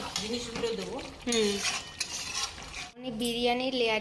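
A steel spoon stirring a thick chicken curry in a steel kadai, scraping and clinking against the metal pan a few times.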